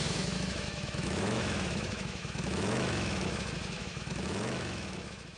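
Carberry Enfield V-twin motorcycle engine revving up and back down several times, then fading out at the end.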